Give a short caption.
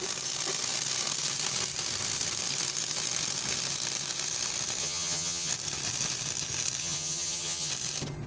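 Stick (SMAW) welding arc crackling and hissing steadily as a bead is run on a steel floor plate.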